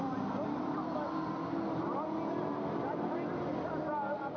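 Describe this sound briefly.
A pack of AMCA speedway cars racing on a dirt oval, several engines running hard at once, their pitches rising and falling as they lap.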